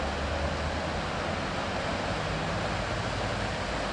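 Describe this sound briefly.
Cars driving slowly through deep floodwater, their engines running low while the water surges around them, over a steady hiss of heavy rain and rushing water.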